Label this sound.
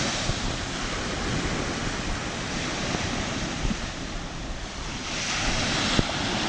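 ocean waves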